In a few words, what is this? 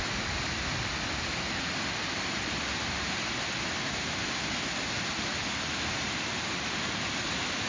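waterfall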